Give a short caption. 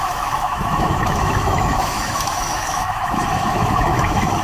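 Underwater sound of a scuba diver's breathing.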